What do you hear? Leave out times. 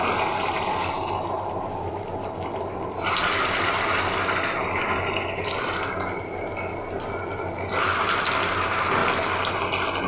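Chhena (cottage-cheese) patties sizzling as they fry in hot oil in a kadai.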